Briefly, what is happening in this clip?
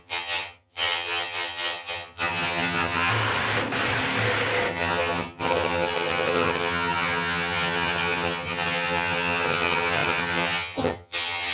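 Handheld electric angle grinder with an abrasive disc grinding the curved edge of a plywood counter top to round it off.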